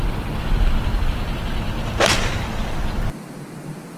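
A 7-iron striking a golf ball on a tee shot: one sharp, crisp click about halfway through, over a low rumbling background. The background noise drops away suddenly about a second after the strike.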